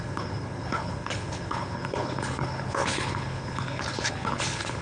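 Tennis ball and racket on a hard court: one sharp racket strike about three seconds in, among lighter knocks from ball bounces and footsteps, over a steady low hum.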